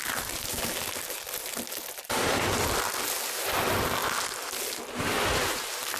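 Handfuls of dry crushed soap pieces coated in starch being scooped, squeezed and sifted through the fingers: dense, crisp crunching and rustling. A clean cut a little after two seconds in marks an edit, with a short dip before five seconds.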